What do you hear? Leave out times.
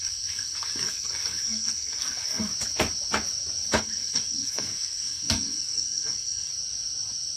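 Steady, high-pitched chorus of insects.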